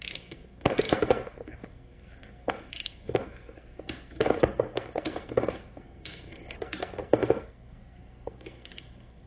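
Ratchet head of a long torque wrench clicking in several short runs of rapid clicks as the front bearing retainer bolts of a T5 transmission are run down and torqued to 18 foot-pounds.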